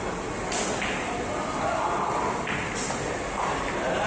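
Carom billiard shot: a cue tip striking the ball and the ivory-hard balls clicking against each other, about five sharp clicks spread out, the loudest just before the end.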